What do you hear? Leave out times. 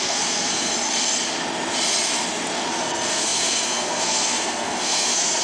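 A Los Angeles Metro Red Line subway car running through the tunnel, heard from inside the car: a steady loud rush and rumble.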